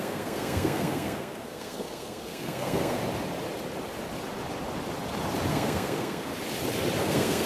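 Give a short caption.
Ocean surf.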